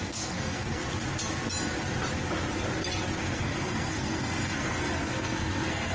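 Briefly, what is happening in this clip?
Lobster tails sizzling on a steel teppanyaki griddle in a steady hiss, while a metal spatula and fork clink against each other and the griddle in short runs of sharp clicks.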